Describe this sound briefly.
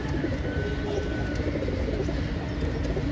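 Domestic pigeons cooing quietly over a low, steady background hum.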